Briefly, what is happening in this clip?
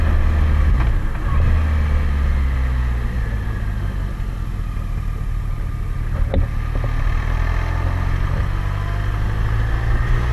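BMW K1100LT's inline four-cylinder engine running under way.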